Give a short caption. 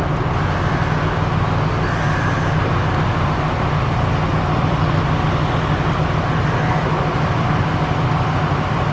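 M62 diesel locomotive's two-stroke V12 engine running with a steady low throb as the locomotive creeps forward.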